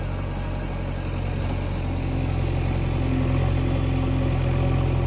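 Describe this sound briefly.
JCB 3DX backhoe loader's diesel engine running steadily while the machine works.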